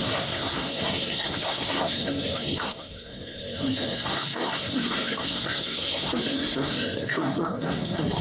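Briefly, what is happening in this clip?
Tap water running into a sink, with short knocks and clatter scattered through it as things are handled and washed under the stream.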